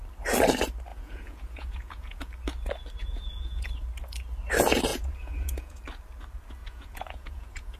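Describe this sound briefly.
Close-up eating sounds: a person slurping and chewing spoonfuls of a milky, soupy dessert, with several loud slurps and many small clicks of a wooden spoon in a glass bowl.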